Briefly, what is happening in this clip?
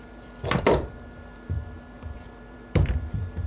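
A series of sharp clicks and knocks.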